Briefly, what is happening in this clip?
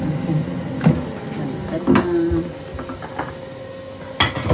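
A basting brush dabbing and scraping sauce onto a chicken in an air fryer basket.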